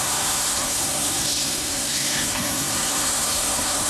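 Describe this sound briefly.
Thermwood five-axis CNC router running through its machining program on a polyethylene part: a steady hiss with hum tones that come and go as the head moves, and a couple of brief clicks.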